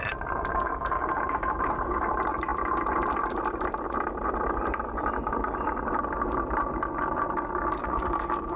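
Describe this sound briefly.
Many small plastic marbles rolling down wooden and plastic marble-run tracks: a continuous rolling rumble with dense clacking as they knock against each other and the track walls.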